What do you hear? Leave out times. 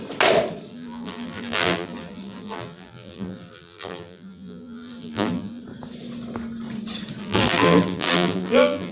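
Rattan swords striking a shield and armour in an armoured combat bout.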